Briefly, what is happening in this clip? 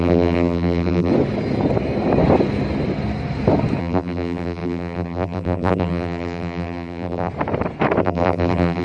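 Heavy truck driving on a mountain road, heard from the cab: a steady engine and road rumble with wind on the microphone.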